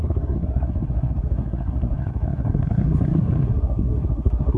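Dirt bike engine running at low speed on a rough bush track, heard close from the bike itself, with the engine note picking up briefly twice as the throttle is opened; other trail bikes run just ahead.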